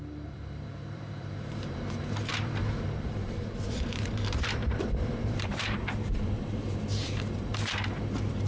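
A low steady hum, with a scattered series of sharp clicks and knocks from about one and a half seconds in; the loudest come about four and a half and seven and a half seconds in.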